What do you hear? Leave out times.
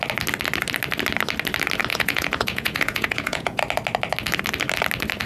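Fast, continuous typing on an MCHOSE GX87 tenkeyless aluminium mechanical keyboard fitted with KTT 안개블루 (fog blue) switches and a PC plate.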